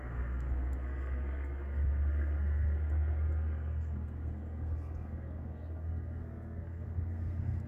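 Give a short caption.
Low, steady outdoor rumble with no clear events in it, slowly swelling and easing.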